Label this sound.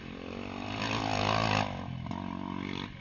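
motorcycle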